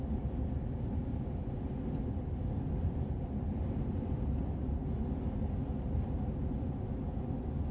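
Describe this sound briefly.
Steady road and engine noise inside a vehicle's cabin while it drives at motorway speed.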